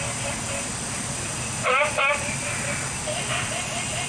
Frogs chirping, Insects sounds
Zoom H2n MS+ XY